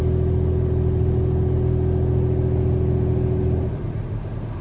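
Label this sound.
motor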